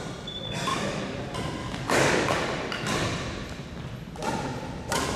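Badminton rally on a wooden gym floor: a run of sharp smacks from rackets hitting the shuttlecock and feet landing, about eight in all, the loudest about two seconds in. Each smack rings briefly in the hall, and sneakers squeak briefly between them.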